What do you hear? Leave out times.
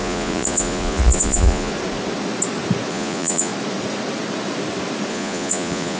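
Steady outdoor rush of wind and water at a river shore, with low wind buffets on the microphone now and then and many short, sharp high ticks scattered through it.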